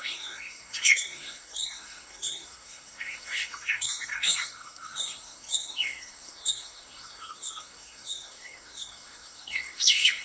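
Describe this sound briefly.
Small birds chirping: many short, high calls scattered throughout, with a faint steady high pulsing trill running underneath.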